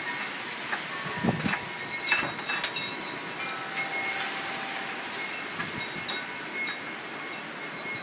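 Hurricane wind rushing through a large leafy tree, a steady hiss of rustling leaves, with a few brief gusts knocking on the microphone.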